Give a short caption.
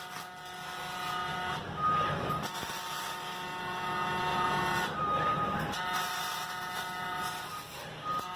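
Robotic arc welding.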